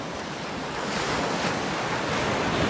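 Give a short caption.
Ocean surf.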